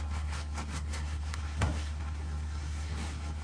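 Microfiber towel rubbing and wiping a leather shift boot, a run of soft scuffs with a light knock about one and a half seconds in, over a steady low hum.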